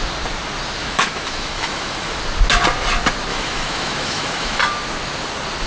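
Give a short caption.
Camping gear being handled and set down.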